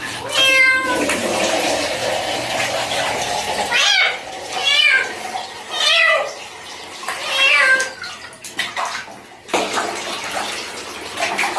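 Thin stray kitten meowing repeatedly, about six short cries, while it is bathed in a plastic basin, with water splashing and pouring between the cries. The kitten does not want the bath.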